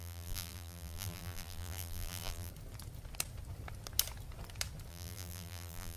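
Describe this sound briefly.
Wood logs burning in a fireplace: a steady low rumble of flame under frequent small crackles, with several louder sharp pops scattered through.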